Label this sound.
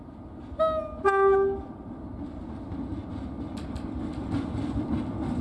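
diesel train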